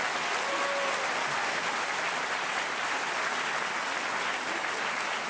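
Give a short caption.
A theatre audience applauding steadily in a dense patter of many hands clapping.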